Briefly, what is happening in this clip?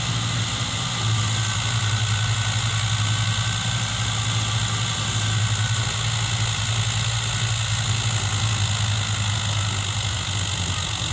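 Fiat 640 diesel tractor engine running steadily while driving a wheat thresher, labouring under the load.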